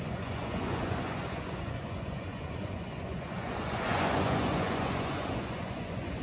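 Small sea waves breaking and washing up a sandy beach: a steady surf rush, with one wave swelling loudest about four seconds in and then washing back.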